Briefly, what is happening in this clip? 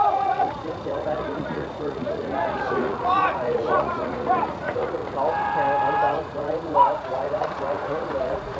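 Many voices talking and calling out at once from football players and coaches on the sideline, none of it clear speech.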